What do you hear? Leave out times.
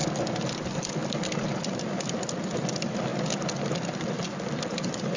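Fireplace fire crackling and popping: many short, sharp pops at irregular intervals over a steady low rushing noise.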